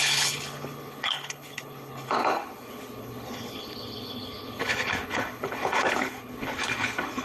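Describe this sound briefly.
Kitchen cooking sounds: a nonstick frying pan being handled on a glass-top electric stove, with eggs cracked into it, making a string of sharp clicks and knocks of pan and utensils over a steady faint hum.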